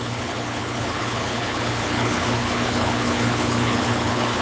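Vertical milling machine running with a steady motor hum that pulses about twice a second, its end mill spinning as it machines the face of a cam timing gear on a rotary table. The gear is being cut down to clear a Torrington cam thrust bearing.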